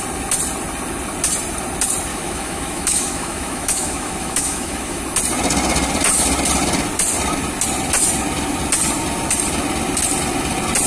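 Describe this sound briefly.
KAI CC 201 diesel-electric locomotive running as it pulls a passenger train out of the station.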